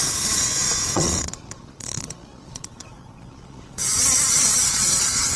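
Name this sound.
fishing reel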